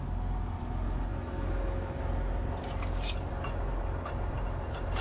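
Large John Deere tractor's diesel engine idling steadily close by, a loud, even low hum. A few light clicks come about midway and near the end.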